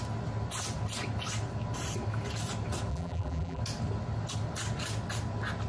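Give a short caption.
Close-up wet mouth sounds of a man sucking and licking food off his fingers while eating.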